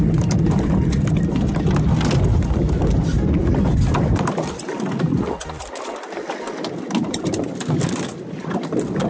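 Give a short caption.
Wind buffeting the microphone in gusts on a small boat in a choppy sea, with water moving around the hull.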